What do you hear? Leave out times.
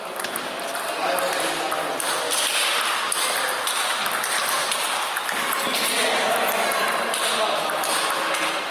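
Table tennis balls clicking repeatedly off bats and table tops, from this rally and the games at neighbouring tables, with people talking in the background.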